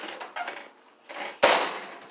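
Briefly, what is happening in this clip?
Metal kitchen clatter as a baking tray and oven door are handled: a few light rattles.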